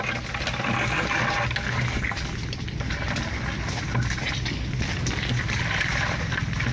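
Leaves and twigs rustling and crackling as people push through dense undergrowth on muddy ground, with many small snaps and brushing sounds and a steady low hum underneath.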